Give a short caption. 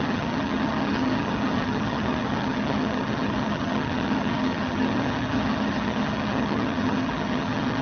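Steady machine hum with a constant low-pitched tone and a fainter higher one, unchanging throughout.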